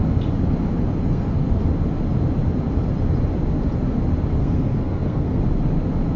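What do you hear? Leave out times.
Steady low rumbling background noise with no speech, unchanging throughout.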